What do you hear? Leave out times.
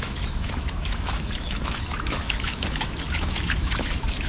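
A husky's paws splashing and stepping through a shallow, trickling stream over wet stones, heard close up from a camera on its collar, with many small splashes and clicks over a low rumble.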